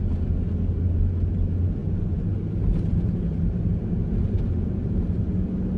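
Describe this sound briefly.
Car engine and road noise, a steady low drone, as the car labours up a steep, rough mountain road.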